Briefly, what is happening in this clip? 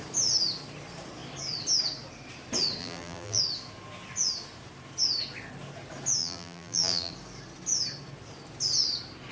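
Caged songbird singing.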